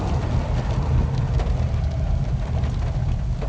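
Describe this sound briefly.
Heavy rain falling on a car's windscreen and body, a steady hiss over a low rumble.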